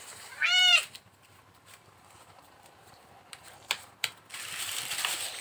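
A ginger domestic cat meows once, a short call that rises and falls in pitch, about half a second in. Two light clicks and a soft rustle follow near the end.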